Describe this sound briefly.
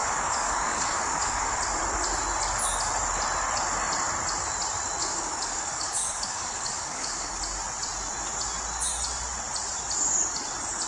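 Steady high trilling of crickets.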